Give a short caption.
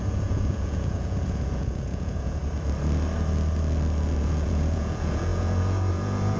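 Polaris side-by-side UTV engine running under way, heard from inside the cab.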